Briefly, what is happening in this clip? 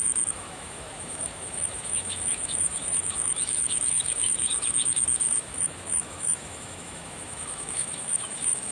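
Insects trilling in a steady, high-pitched pulsing drone, with faint scattered chirps.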